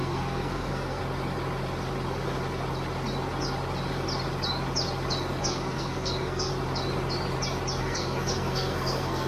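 Narrowboat's diesel engine running steadily at cruising pace, a low, even hum. From about three and a half seconds in, a songbird sings a long run of short high notes, about three a second.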